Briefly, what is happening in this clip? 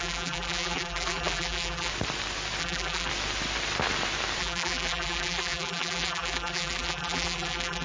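Steady hiss of an old film soundtrack, with a thin high-pitched whine and a faint low hum, broken by a few faint clicks.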